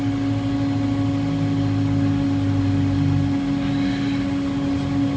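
Steady hum of a Haas CNC machine: one constant tone with fainter overtones, and a lower drone beneath it that drops away about two-thirds of the way through.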